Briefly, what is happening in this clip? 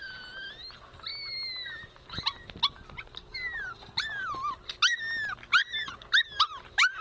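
Two-month-old Tibetan Spaniel puppies whining and yelping: high cries that rise and fall in pitch.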